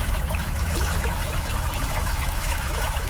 Genappe, Belgique - Cala river
The Cala river is a small river, flowing from Genappe to Court-St-Etienne. It's an industrial landscape approaching the big road called avenue des Combattants.
30 August, ~09:00